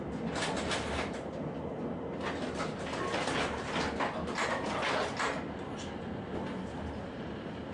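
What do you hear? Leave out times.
Cab interior of a VR Dm7 diesel railcar rolling slowly on a rough, grass-grown branch line: the diesel engine and running gear make a steady drone.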